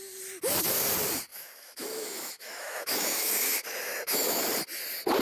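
A person making loud, rapid breathy huffs and hisses into the microphone, about one and a half a second, with a short voiced sound at the start and another near the end.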